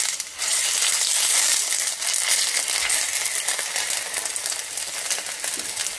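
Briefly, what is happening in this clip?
Apple rolls in spring-roll wrappers frying in oil and bubbling caramelised sugar in a pan.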